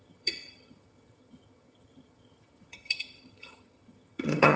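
A metal spoon clinking a few times against a container and pan as salt is spooned onto jackfruit batter, with one clink about half a second in and a quick cluster around three seconds. Near the end comes a short, louder scrape.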